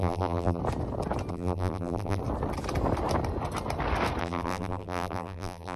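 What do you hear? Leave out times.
Hooves of several horses clip-clopping on an asphalt lane, a quick, uneven stream of strikes.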